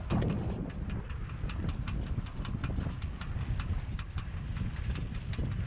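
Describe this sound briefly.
Wind buffeting the microphone of a camera on a small sailboat under sail.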